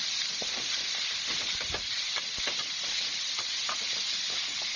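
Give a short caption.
Eel pieces frying with chili in a hot wok: a steady, loud sizzle, with a metal spatula clicking and scraping against the pan as the food is stirred.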